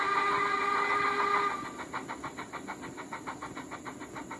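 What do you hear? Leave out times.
Locoman steam sound project on a Zimo decoder, played through a small speaker in the tender of a Hornby Stanier 8F model.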